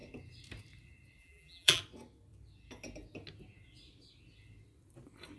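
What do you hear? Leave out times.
Irregular metal clinks and knocks from a homemade welded pulley puller and a steel bar, being fitted and worked to pull the pulley off a washing-machine motor.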